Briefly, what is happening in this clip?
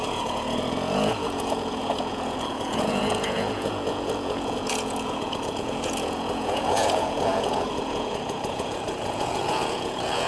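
Enduro dirt bike engine running under way, its pitch rising and falling with the throttle. It gets louder.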